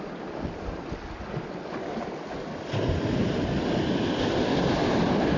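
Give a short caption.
Small ocean waves breaking and washing over the shoreline rocks.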